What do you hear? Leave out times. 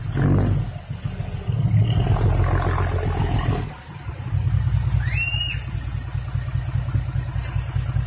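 Six-wheel dump truck's diesel engine running as it reverses and tips its bed.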